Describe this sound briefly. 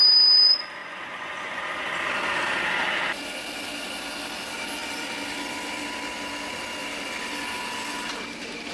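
Metalworking machines cutting steel: a lathe turning a large twist drill bit.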